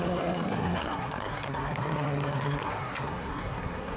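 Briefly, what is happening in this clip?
Nissan 200SX engine heard from inside the cabin under hard driving.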